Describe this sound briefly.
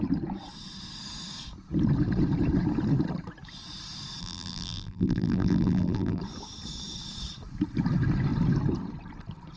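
Scuba regulator breathing heard underwater: a short hiss as each breath is drawn through the demand valve.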